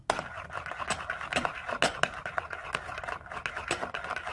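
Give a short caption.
Metal spoon beating shrimp-paste dipping sauce in a ceramic bowl: rapid clinking and scraping against the bowl to whip the sauce frothy.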